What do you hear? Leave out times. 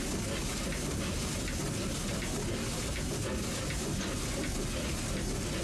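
Compound marine steam engine running steadily, a continuous clatter of its rods, crossheads and bearings with hiss.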